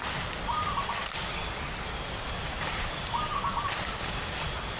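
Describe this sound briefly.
A sickle hacking through brush off to one side: five sharp chops, irregularly spaced.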